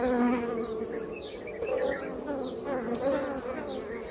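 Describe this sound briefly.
Honey bees buzzing faintly in flight at the hive entrance as the first foragers head out, the pitch of the buzz wavering as bees pass by.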